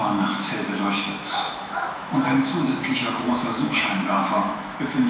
berlin wall of sound-havel grenzturm. j.dickens. 160909